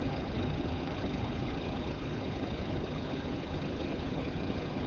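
Steady rumble and hiss of the flight deck of a Boeing 737 taxiing at low speed with its engines at idle, with a faint steady high tone over it.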